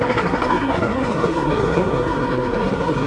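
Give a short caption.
A scooter engine running steadily, its note wavering a little up and down over a low rumble.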